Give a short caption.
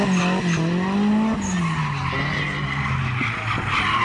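Car tyres squealing without a break as cars drift in circles and do burnouts, the engine revving up and down over and over.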